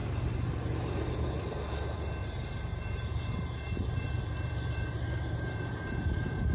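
Diesel freight locomotive, a GE ES44AC running as the rear distributed-power unit of a long grain train, rumbling as it moves away, with a few steady high whining tones over the low rumble. The sound eases off slowly and drops away abruptly near the end.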